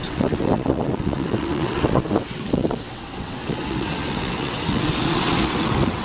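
Single-decker diesel bus pulling away and accelerating past, its engine running with a steady rumble. Wind buffets the microphone throughout.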